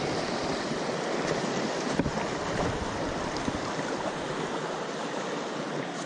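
Small rocky stream rushing and splashing over stones, a steady water noise, with a faint click or two about one and a half seconds in.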